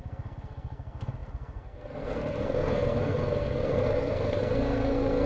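Single-cylinder engine of a BMW G310 GS motorcycle idling with an even low pulse, then about one and a half seconds in it grows louder as the bike rides along a dirt forest track, engine running under way with wind and road noise.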